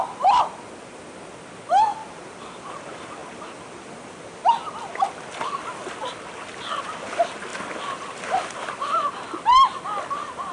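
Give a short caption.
A series of short chirping calls, each rising and falling in pitch.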